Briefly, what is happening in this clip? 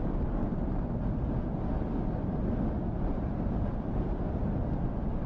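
Motorcycle cruising at expressway speed.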